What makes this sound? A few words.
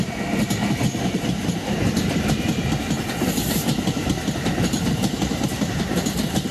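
subway train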